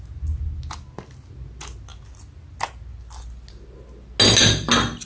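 Hands squeezing and working white slime: small sticky clicks, then a loud burst of crackling, squelching pops from trapped air about four seconds in.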